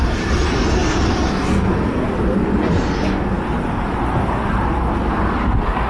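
City street ambience: a steady low rumble of vehicle traffic with voices of passers-by mixed in, and a brief low bump near the end.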